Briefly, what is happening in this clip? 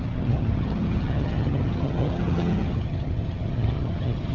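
Ford Bronco Sport SUV under hard throttle on loose dirt.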